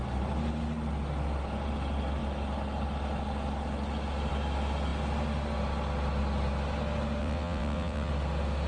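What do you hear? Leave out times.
The Caterpillar C7 diesel engine of a Sandvik DX780R crawler drill rig runs steadily while the hydraulic drill boom is moved.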